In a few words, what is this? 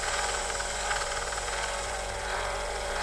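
belt sander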